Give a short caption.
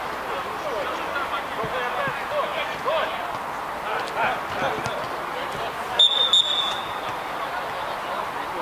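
Football players calling and shouting to each other on the pitch, with occasional thuds of the ball being kicked.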